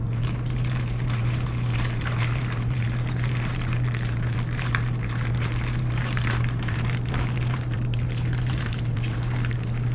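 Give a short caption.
Plastic zip-top bag crinkling and squelching as a pork loin roast is squished around in marinade inside it, over a steady low hum.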